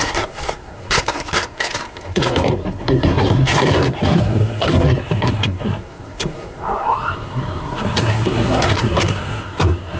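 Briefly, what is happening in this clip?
A VCR's tape mechanism clicking, knocking and whirring, with a run of sharp clacks and short motor whines.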